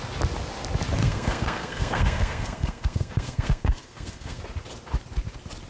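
Irregular low knocks and bumps close to the microphone, the loudest about one and a half and three and a half seconds in: handling noise from the barber's hands and tools moving around the client's head.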